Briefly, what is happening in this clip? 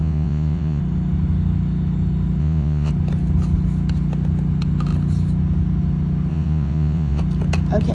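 A steady low hum with a rumble beneath it, like a motor running, throughout.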